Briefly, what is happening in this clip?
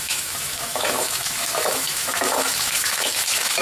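Chopped ginger, garlic cloves and green chilli sizzling as they drop into hot gingelly (sesame) oil, with a steady hiss and many small crackling spatters.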